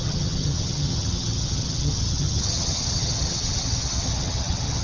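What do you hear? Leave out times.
Outdoor ambience: wind rumbling on the microphone over distant road traffic.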